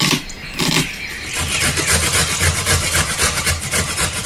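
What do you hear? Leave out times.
Birds chirping throughout.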